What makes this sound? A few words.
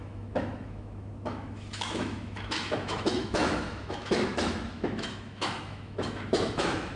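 carpet tool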